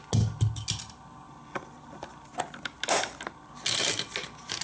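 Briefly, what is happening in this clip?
Plastic toy playset clicking and clattering as its parts are worked: scattered sharp clicks and knocks.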